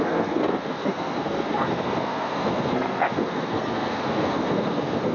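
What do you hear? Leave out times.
Diesel engine of a Case four-tracked tractor running steadily, with wind noise on the microphone.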